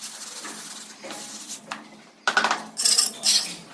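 Hand tools clinking and scraping on hard surfaces during ceramic tile laying. A loud burst of scraping and clattering comes about two and a half seconds in and lasts about a second.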